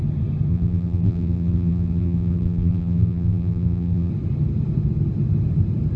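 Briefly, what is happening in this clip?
Steady low rumble of a Boeing 777-300ER's GE90 engines and airflow on approach, heard from inside the passenger cabin.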